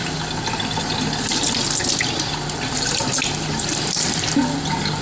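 Kitchen faucet running a thin stream into a stainless steel sink, with scattered small splashes and drips as a kitten is wet under it.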